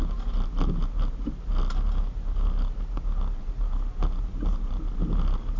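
A car driving, heard from inside the cabin: a steady low road rumble with irregular light ticks and taps scattered through it.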